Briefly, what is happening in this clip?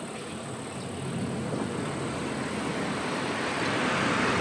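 A vehicle passing by.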